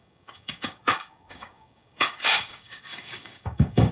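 A handheld Stampin' Up! heart-shaped paper punch pressed down through cardstock and a post-it note, giving one loud sharp snap about two and a half seconds in, after a few lighter clicks of handling. Near the end comes a dull knock as the punch is set down on the table.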